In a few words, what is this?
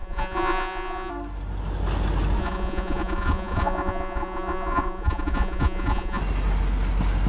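diesel locomotive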